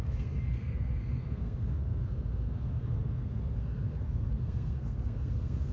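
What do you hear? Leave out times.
Steady low rumble inside a Shinkansen bullet train cabin.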